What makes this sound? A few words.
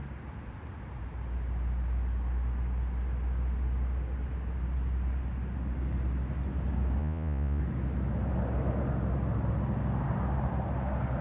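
jet airliner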